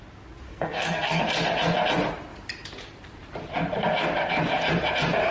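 A sharp chisel scraping old paint off hardwood window trim: quick, repeated scraping strokes in two runs, with a short pause about halfway through.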